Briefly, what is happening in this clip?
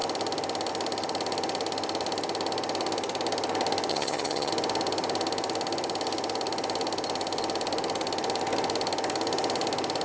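Cine film projector running: a steady, even mechanical clatter from the film transport, with a constant whirr underneath.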